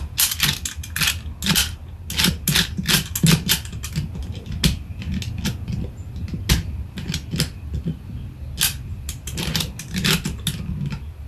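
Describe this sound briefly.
Metal clicking and rattling of a rusty mortise lock's mechanism as a key is turned back and forth in it: many irregular sharp clicks.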